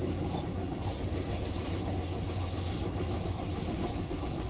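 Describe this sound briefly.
Diesel train running along the track, a steady loud rumble of the engine and wheels on the rails with some clatter over the rail joints.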